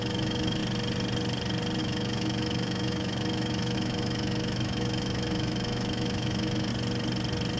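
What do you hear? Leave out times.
A steady, unchanging drone: an even hiss with a held high whine over a low hum.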